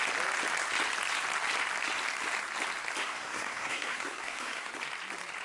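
Audience applauding, the clapping gradually thinning and fading away.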